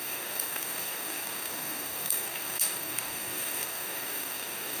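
Two sharp, light metallic clicks about half a second apart, followed by a fainter tick, from a small metal tool working in the plug of a euro cylinder lock being disassembled.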